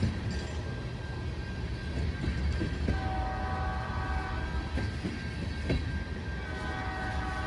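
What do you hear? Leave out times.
Freight train of tank cars rolling past at close range: a continuous heavy rumble with wheels clattering over the rail joints.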